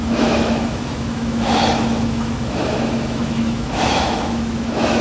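A woman breathing slowly and audibly while holding a yoga stretch: four soft breaths in and out, each about a second long, over a faint steady hum.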